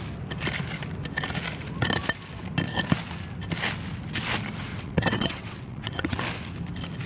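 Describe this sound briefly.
Hand digging with a hoe.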